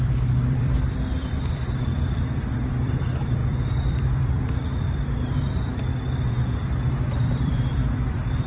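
Steady low hum of a portable power station's cooling fan running while it powers an electric grill, with a few light clicks of utensils.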